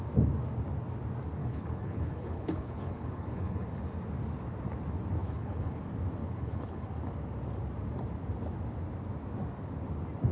The pedestrian bridge beside the River Kennet, Reading, UK - bikes and walkers sounding the bridge
There is a wooden bridge crossing a small tributary that feeds into the River Kennet. The bridge and the path beside the water are pedestrianised but as this area's not far from the IDR, you can hear the rumble of traffic from the ring road. However, you can also hear the waterfowl on the river, and the different bicycles, shoes and voices of the folk who use the bridge. Recorded of an evening when it was quite sunny and convivial in town, using the onboard mics on Edirol R-09. I love the variety of different bicycle sounds and shoes, and the way the bridge booms whenever anyone rides over it and the mix of accents and voices in our town.